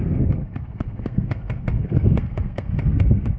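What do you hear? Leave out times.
Trials motorcycle engine running at low speed while being ridden over rocks, with repeated short bursts of throttle between quieter stretches.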